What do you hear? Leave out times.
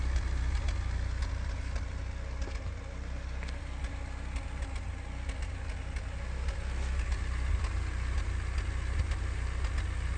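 A Mercedes W124 2.3E's four-cylinder M102 engine idles roughly with a terrible misfire, stumbling unevenly. The cause is a faulty fuel pump: system pressure is down to 3.1 bar instead of 5.5.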